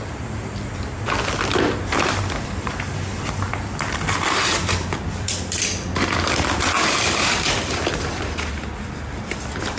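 Kraft-paper mailer bag being handled and pulled open by hand, crinkling and rustling in uneven bursts, loudest about seven seconds in.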